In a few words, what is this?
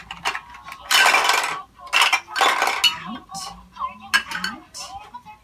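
plastic toy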